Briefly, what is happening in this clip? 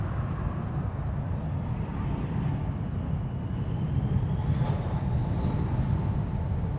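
Airplane engines heard outdoors.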